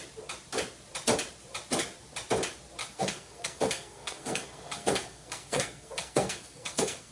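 A small cat flap in an interior door clacks against its frame in a steady rhythm, about one knock every two-thirds of a second, as a cat bats it with its paw.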